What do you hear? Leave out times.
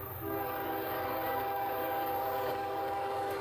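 Multi-chime air horn of an approaching CSX freight led by a GE ES40DC locomotive, sounding six blasts of mixed length, long and shorter, as it nears.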